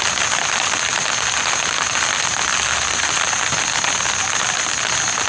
Hawkesworth Bridge, Macal River Park, Joseph Andrew Dr, San Ignacio, Belize - Cicadas in the rain
Cicadas during rainy season in San Ignacio, Belize
7 January 2016, ~10:00